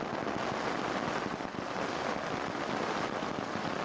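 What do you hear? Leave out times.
Heavy rain pattering and splashing on a wet brick sidewalk, with water spattering down from a roof edge.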